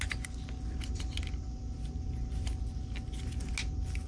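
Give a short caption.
Light plastic clicks and rattles as a small clear plastic case is opened and a USB dongle is handled.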